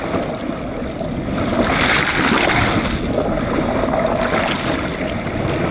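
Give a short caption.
Water rushing and churning past a GoPro held underwater from a moving sailing yacht, heard muffled through the camera's waterproof housing.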